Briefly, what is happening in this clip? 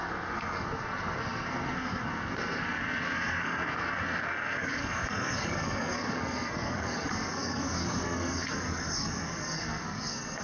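Outdoor creek ambience.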